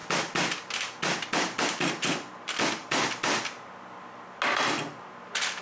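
Hammer striking the crimped seam of a stainless steel foil packet flat against a sheet-metal bench top, about three sharp blows a second, sealing the packet for heat treating. The blows stop a little over two and a half seconds in; one louder clunk follows about four and a half seconds in, then light crinkling of foil being folded by hand.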